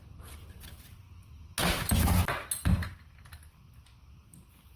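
Socket ratchet clicking and rattling as it loosens a motorcycle's oil drain bolt, with a loud burst of clicks about one and a half seconds in, then only faint ticks as the bolt is turned by hand.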